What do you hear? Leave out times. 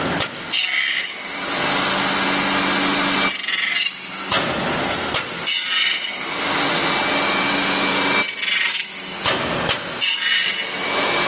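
CNC channel letter bending machine working aluminium profile strip in an automatic cycle.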